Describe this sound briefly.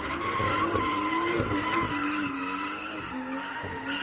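BMW M2 coupe's turbocharged straight-six held at high revs as the car spins donuts, its rear tyres squealing continuously through the slide.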